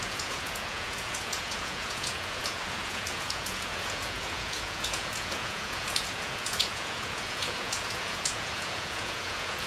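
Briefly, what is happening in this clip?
Steady rain falling on a porch, with scattered louder drops ticking through the even hiss.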